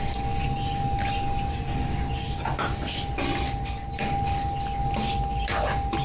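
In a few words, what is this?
pouring water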